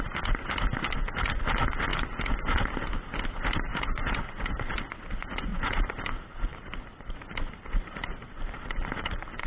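A ridden mare's hooves clopping and crunching along, a dense, irregular run of clicks and crackles.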